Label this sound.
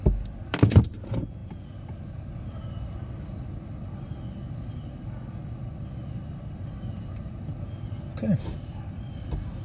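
hand tools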